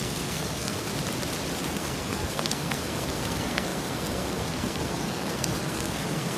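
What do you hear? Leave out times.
Many sheep hooves rustling and crunching steadily through a thick layer of dry fallen leaves, with scattered small crackles.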